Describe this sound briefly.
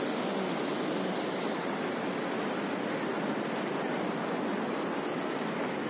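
River water rushing and churning over a rock shelf in white-water rapids: a loud, steady rush.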